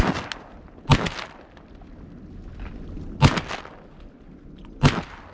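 Four shotgun shots from duck hunters, the first two about a second apart and the last two about a second and a half apart.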